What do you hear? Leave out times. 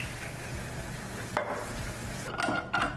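Juice being poured through a small funnel into a glass bottle.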